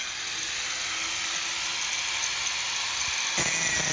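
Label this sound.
angle grinder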